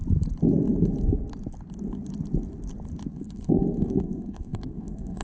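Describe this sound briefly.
Muffled underwater water noise picked up by a submerged camera.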